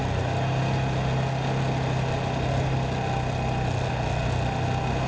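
ATV engine running steadily while the quad rides along a sandy dirt trail.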